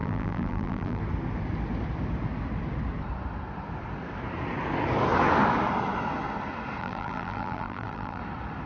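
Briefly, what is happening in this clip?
Road vehicles passing one after another, each swelling and fading.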